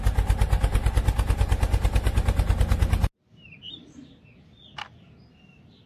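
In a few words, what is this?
tractor engine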